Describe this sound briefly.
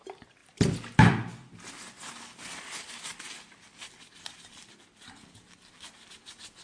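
Paper tissue rustling and crinkling as dust is wiped off the plastic blades of a small graphics-card cooling fan, with scattered knocks from handling the fan.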